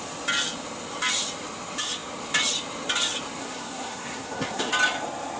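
Fried rice cooking in a steel wok over a high-flame burner: sharp metal clanks from the wok and spatula about every half second to second, over a steady frying sizzle and burner hiss.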